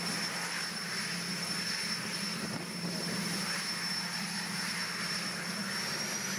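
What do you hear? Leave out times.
General Electric J85 turbojet of a jet dragster running, a loud rush with a steady high whine on top.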